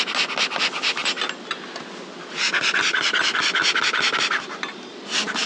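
Beekeeper's smoker being puffed: hissing spells of air, two longer ones and a short one near the end, with many rapid fine ticks through them.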